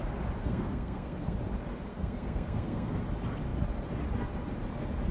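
Monsoon storm wind blowing against the microphone: a loud, steady rushing noise, heaviest in the low end, swelling and easing slightly with the gusts.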